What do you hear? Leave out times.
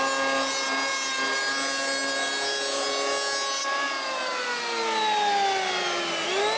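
Electric hand planer's motor whining at speed.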